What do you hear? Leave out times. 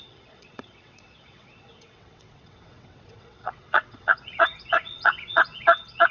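Eastern wild turkeys yelping.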